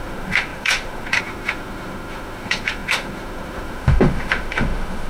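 Scattered small sharp clicks and taps of metal parts being worked by hand in the upper receiver of a Daytona SCAR-H gas blowback airsoft rifle, with a duller knock about four seconds in. The part being pushed forward is binding on something.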